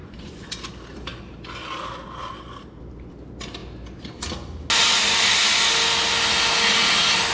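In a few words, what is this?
rotary tool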